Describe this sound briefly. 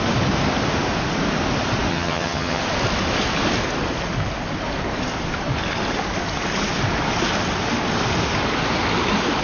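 Small sea waves washing in over the sand and around bare feet in the shallows, a steady rush of surf.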